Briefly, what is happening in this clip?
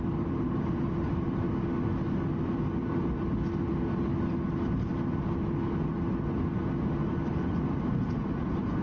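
Boeing 737-800 cabin noise while taxiing: a steady drone from its CFM56-7B turbofan engines at low taxi power, with a low rumble and a steady hum heard from inside the passenger cabin.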